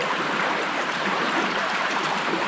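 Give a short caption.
Small creek's water running fast over shallows, a steady rushing.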